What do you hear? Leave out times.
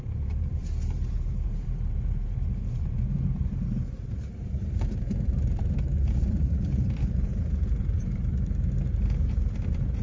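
Wind buffeting the microphone: a steady low rumble that rises and falls, with a few faint clicks.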